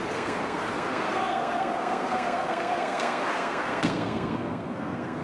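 Ice hockey play in an arena: a steady hubbub of spectator chatter and play, with one sharp crack of a hit against the rink boards about four seconds in.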